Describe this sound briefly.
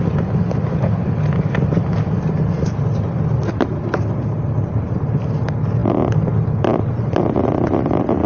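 Steady low rumble of road and engine noise inside a moving vehicle, with scattered sharp clicks and rattles.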